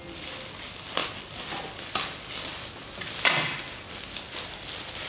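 Clear plastic shrink wrap being picked at and peeled off a cardboard box, crinkling steadily, with about four sharper crackles; the loudest and longest comes a little before the middle of the sounds' run.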